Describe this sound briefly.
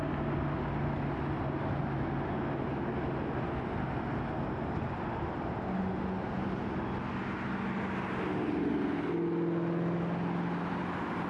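Jet noise from a departing Boeing 777-300ER, its GE90 turbofans at takeoff thrust: a steady loud rumble with a few humming tones that shift in pitch.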